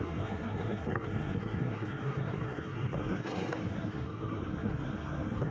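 Wind buffeting the microphone of a motorcycle riding at speed, over the steady noise of the bike and the road. A brief hiss about three seconds in.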